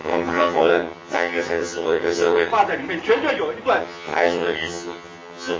Ministry of Culture, Taipei - Protest
Protests, Lo-Sheng Sanatorium, Department of Health, Sony ECM-MS907, Sony Hi-MD MZ-RH1
中正區 (Zhongzheng), 台北市 (Taipei City), 中華民國, 16 November 2007